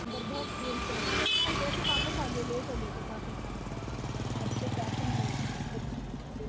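Road traffic: a car and a motorbike engine passing, with a swelling low engine hum around the middle, and people's voices in the background. A short high-pitched vehicle horn beep sounds about one and a half seconds in.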